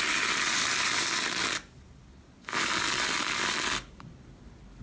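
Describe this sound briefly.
Aerosol whipped cream can spraying cream onto a drink: two long hisses.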